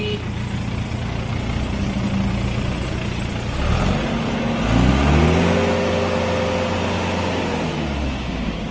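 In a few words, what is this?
tractor engine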